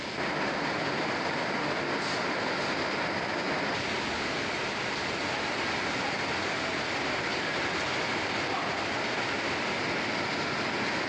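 Rain falling steadily: a dense, even hiss that gets louder about half a second in.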